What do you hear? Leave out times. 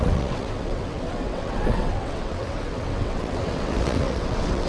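Choppy surf splashing and churning, with wind buffeting the microphone. Under it runs the steady drone of a ZAR 85 SL rigid inflatable boat's twin outboard motors as it pushes through the rough inlet waves.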